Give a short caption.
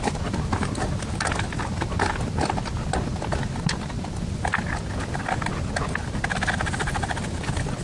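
Irregular light clicks, taps and knocks of plastic pedestal-fan parts being handled and fitted together by hand during reassembly: a screwdriver setting the back screw in the motor housing, the housing and front plate going over the shaft, and the blade being handled.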